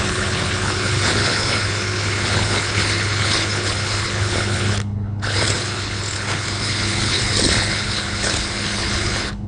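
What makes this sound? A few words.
drill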